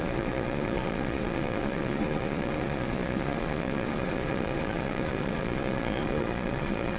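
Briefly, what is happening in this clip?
Fire engine's heavy engine running steadily.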